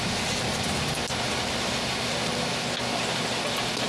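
Rubber bicycle tire bead being pushed by hand over the wheel rim, with a few sharp clicks about a second, three seconds and four seconds in, over a steady low background hum.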